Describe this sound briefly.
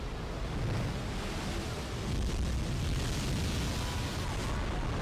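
Loud rushing of a huge tsunami wave breaking toward the shore.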